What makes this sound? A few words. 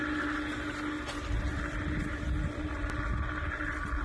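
motor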